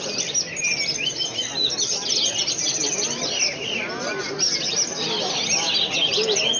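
Orange-headed thrush singing steadily in the contest 'teler' style, its head bent low, amid a dense mix of overlapping chirps, trills and whistles from the birds around it.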